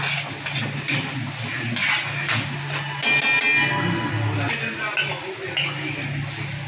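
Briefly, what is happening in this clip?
Tofu cubes sizzling as they fry in a metal wok, with a metal spoon scraping and clinking against the pan as they are stirred.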